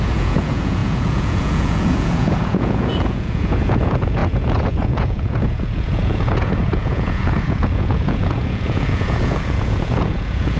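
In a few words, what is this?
truck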